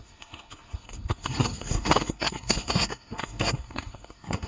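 A quick, uneven run of clicks and taps of small plastic toys against a hard surface, thickest from about a second in until near the end.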